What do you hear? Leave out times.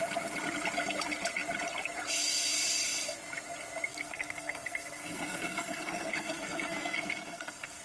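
Scuba regulator underwater.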